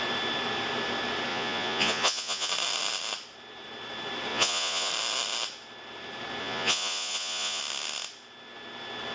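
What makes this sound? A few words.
welder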